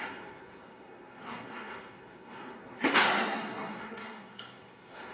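Metal leg frame knocking against the metal side of a packing machine's conveyor as it is fitted: a few lighter knocks, then a loud metallic clang about three seconds in that rings on and fades over a second or so.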